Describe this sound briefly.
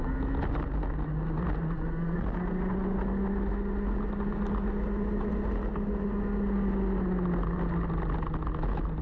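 125cc TaG two-stroke kart engine heard onboard at racing speed.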